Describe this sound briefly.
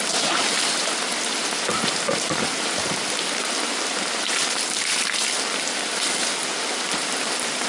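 Steady rain shower falling.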